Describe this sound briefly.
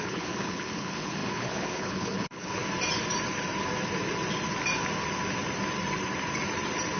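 Steady hiss of a pan of sautéed sponge gourd simmering over a gas burner, with a few light clinks.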